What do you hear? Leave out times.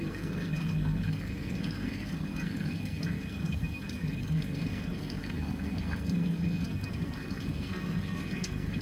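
Water trickling and dripping in a running aquarium, with many small ticks, over a steady low hum.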